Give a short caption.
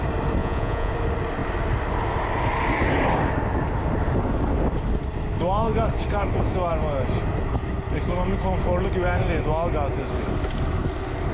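Wind rushing over the microphone with tyre noise from a loaded touring bicycle rolling steadily along an asphalt road, a loud, continuous rumble.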